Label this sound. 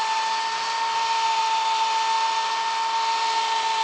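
belt sander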